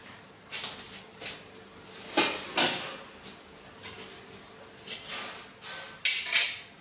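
Steel kitchen utensils and dishes clinking and scraping against one another in a string of separate clatters, two of them louder than the rest.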